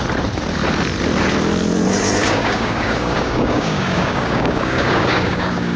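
Suzuki RM-Z four-stroke single-cylinder motocross engine running hard under throttle, its pitch rising and falling as the bike accelerates, with wind noise over the helmet-mounted microphone.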